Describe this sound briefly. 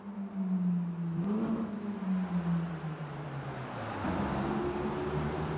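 Ferrari V8 engines revving and accelerating.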